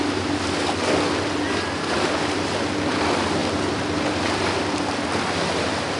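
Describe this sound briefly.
Rough, choppy water rushing and splashing, with an outboard boat motor running steadily under it and wind buffeting the microphone.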